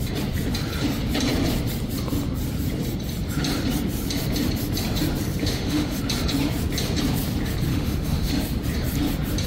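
Fingers scratching and rubbing a horse's coat on its chin and cheek close to the microphone, a soft repeated scratchy rasping.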